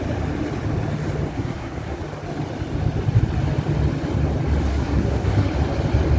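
Low rumbling noise of wind buffeting the microphone, mixed with the sound of a small passenger ferry and its wake passing close by on harbour water. The rumble grows louder for a few seconds in the middle.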